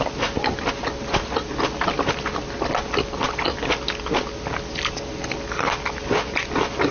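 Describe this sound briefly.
Close-miked biting and chewing of large green apple grapes: many sharp, irregular crunches as the skins are bitten through, one grape after another, with wet chewing between bites.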